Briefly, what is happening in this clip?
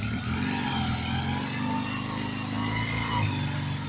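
Restored Honda CD125T Benly's 125 cc parallel-twin four-stroke engine being started.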